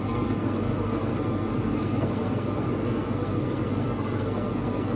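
Steady hum of a kitchen appliance's motor or fan running without change.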